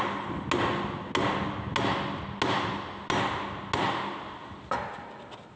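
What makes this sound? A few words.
hammer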